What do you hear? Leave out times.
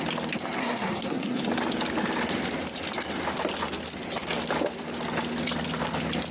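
Blood trickling and dripping into a plastic bucket from a Cornish Cross chicken bleeding out head-down in a killing cone, with scattered light clicks and rustles.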